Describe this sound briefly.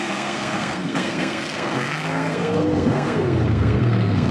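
Mega truck engines at full throttle, their pitch climbing and falling again and again as the driver works the throttle.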